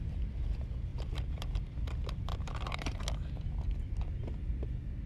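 A backpack being pulled open and rummaged through: a run of sharp clicks, with a denser rustle about two and a half seconds in, over a steady low rumble.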